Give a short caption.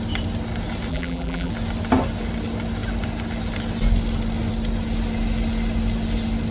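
A tortilla wrap frying on a flat non-stick griddle pan, a steady sizzle with a low hum and a few sharp clicks of the spatula against the pan.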